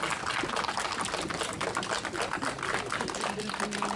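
Audience applause, children among them: many hands clapping in a dense, irregular patter.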